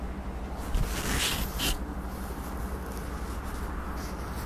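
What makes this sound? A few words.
ice-pop mould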